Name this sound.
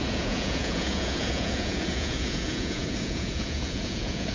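freight train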